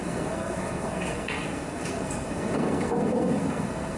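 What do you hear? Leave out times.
Pool balls knocking on a pool table: a few sharp clacks of cue and balls.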